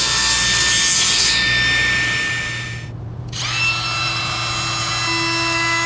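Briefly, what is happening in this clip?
Table saw running and cutting through a hardwood end grain cutting board, a steady loud saw noise with a low hum underneath.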